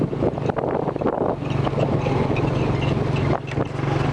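Engine of a moving vehicle running steadily as it drives, with gusts of wind buffeting the microphone.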